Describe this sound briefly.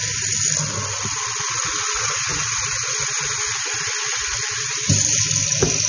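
Kitchen mixer tap running into a small plastic tub held under the stream in a stainless steel sink, a steady rush of water.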